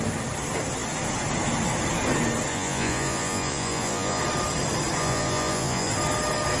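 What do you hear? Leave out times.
Semi-gantry crane hoist running steadily as it lifts a steel soil bucket on its wire ropes, a continuous mechanical noise with faint whining tones.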